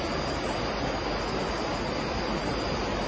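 Steady rushing background noise with a faint, steady high-pitched tone over it; no distinct events.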